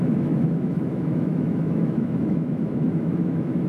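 Steady engine and airflow noise inside the cabin of an Airbus A319 climbing out just after takeoff.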